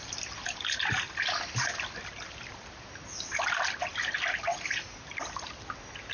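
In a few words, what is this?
water sloshing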